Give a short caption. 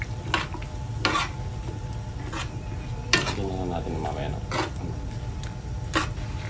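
A metal spoon clinks and taps against a bowl and a frying pan while sauce is spooned onto rice cakes in the pan.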